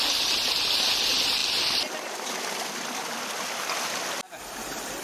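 Water gushing steadily from a pump pipe into a concrete tank and pouring out of its outlet spout. The rushing changes abruptly about one and a half seconds in, turning duller, and again briefly dips near the end.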